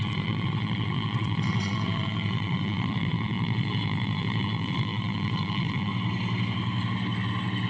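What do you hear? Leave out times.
Rice combine harvester's diesel engine running steadily under load while harvesting, a low drone with steady higher whining tones from the machinery over it.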